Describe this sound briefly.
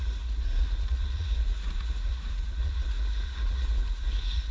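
Wind buffeting an action camera's microphone as a snowboard runs downhill, heard as an uneven low rumble, with a faint hiss of the board sliding on snow.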